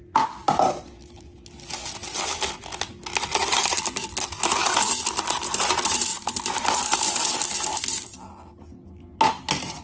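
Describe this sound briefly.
Small hard candies pouring out of cardboard boxes and rattling down onto a heap of sweets and coffee grounds in a toilet bowl, in three long pours. Each pour follows a short sharp sound.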